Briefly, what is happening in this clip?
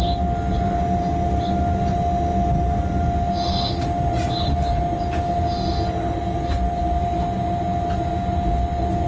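Freight train locomotive running along the track, heard from the driver's cab: a steady low rumble with a constant hum over it, and brief high-pitched squeaks now and then.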